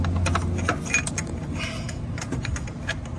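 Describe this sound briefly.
Socket and extension turned by hand in a spark plug well, threading in a new spark plug: many small, irregular metal clicks and rattles over a low steady hum.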